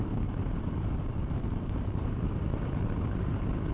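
Harley-Davidson Dyna Low Rider S's Twin Cam 110 V-twin engine running steadily at road speed, mixed with wind rush on the bike-mounted microphone.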